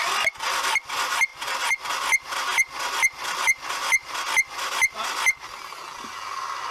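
Starter motor cranking a Honda B16A2 1.6-litre inline-four over without it firing, with fuel injectors and ignition disconnected and the throttle held wide open for a compression test. The cranking gives an even pulse about twice a second, about thirteen in all. It stops about five seconds in, leaving a steady hiss that cuts off at the end.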